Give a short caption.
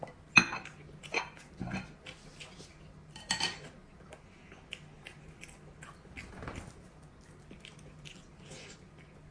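Eating noodles from a glass bowl with chopsticks: short slurps and chewing, with chopsticks clicking against the glass now and then.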